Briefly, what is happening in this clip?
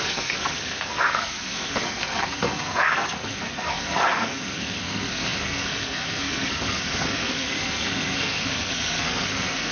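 Chicken tikka pieces frying with garlic in a metal frying pan, a steady sizzle throughout.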